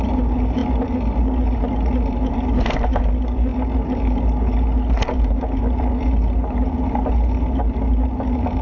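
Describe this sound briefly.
Wind buffeting the microphone of a camera moving along a road in the rain.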